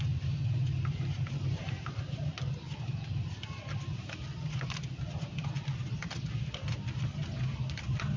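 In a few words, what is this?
clicks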